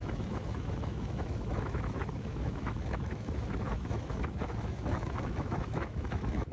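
Wind buffeting the microphone over the noise of a small open boat running fast across the water, throwing spray. It starts abruptly and drops to a much quieter level near the end.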